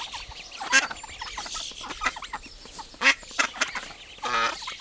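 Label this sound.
duck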